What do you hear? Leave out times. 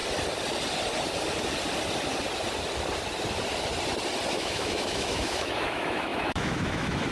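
Baltic Sea surf breaking steadily on the beach and over the wooden groynes, with wind buffeting the microphone.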